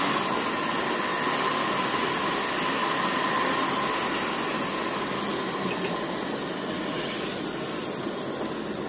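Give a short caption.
Jeweller's handheld rotary tool running steadily while polishing a silver flower earring, a constant hiss with a faint steady whine.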